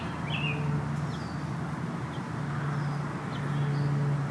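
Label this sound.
bird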